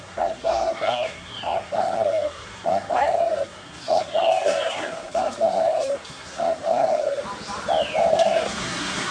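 Spotted dove (tekukur) cooing repeatedly: about four phrases of several short, falling coos each, one every two to three seconds. Short pairs of higher, falling chirps sound a few times in between.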